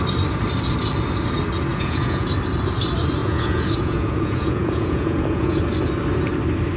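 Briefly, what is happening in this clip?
Steady outdoor background noise with a low rumble and a few faint steady hums, broken by scattered faint light clicks.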